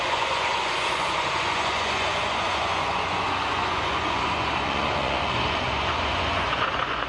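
Engines of heavy emergency vehicles, a fire-rescue truck and an ambulance, running steadily as they drive off.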